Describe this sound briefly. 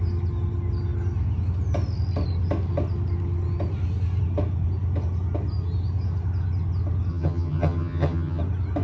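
Train approaching out of sight.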